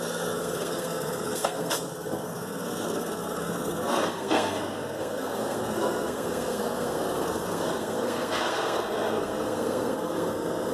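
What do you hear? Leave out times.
A steady hum of slaughterhouse machinery.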